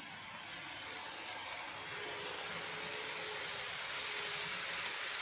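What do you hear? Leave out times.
N-gauge model electric train running on viaduct track.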